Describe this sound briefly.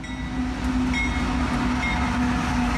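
Freight diesel locomotive's multi-chime air horn sounding a long, a short and a long blast at a grade crossing, over the rising rumble of the approaching train.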